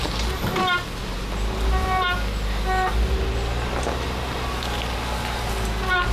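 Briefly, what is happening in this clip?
Jeep engine running low and steady while crawling down a rocky trail. About half a dozen short, high squeaks come and go over the drone.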